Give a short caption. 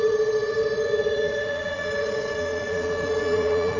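Federal Signal Model 1 electromechanical warning siren holding a steady tone, blending with other outdoor warning sirens across town.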